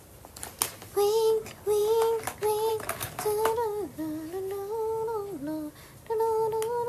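A young woman humming a tune to herself: a run of short held notes that steps down and back up, with a brief break near the end. A few light clicks come just before the humming begins.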